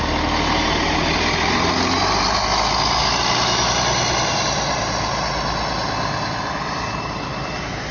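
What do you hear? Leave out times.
Articulated city bus pulling away from a stop and driving past.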